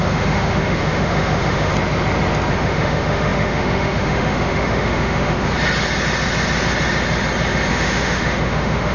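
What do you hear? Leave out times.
Diesel engine of a TEP60 passenger locomotive running steadily, heard inside the cab, with several bursts of compressed air hissing from the driver's brake valve.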